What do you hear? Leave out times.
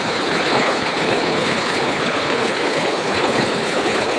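Ocean surf breaking over shoreline rocks, a steady continuous wash of waves.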